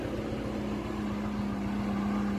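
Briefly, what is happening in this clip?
Vehicle engine running steadily at idle, a constant low hum.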